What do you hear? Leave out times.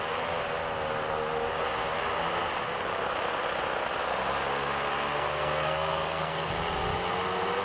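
Small minimoto engine racing, heard onboard: it revs up and eases off again and again.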